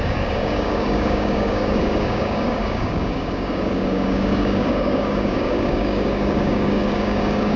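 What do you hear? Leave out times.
Car driving on wet asphalt: steady engine hum with tyre and road noise.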